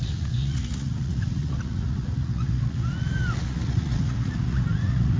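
Steady low rumble of outdoor background noise, with a few faint, short arched chirps about halfway through.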